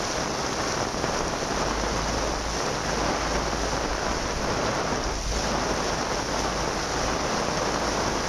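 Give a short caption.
Steady, loud hiss of a thunderstorm's rain and wind.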